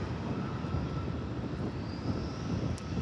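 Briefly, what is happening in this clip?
Twin-engine jetliner's engines spooling up on the runway: a rising whine over a steady roar, under a gusty rumble of wind on the microphone.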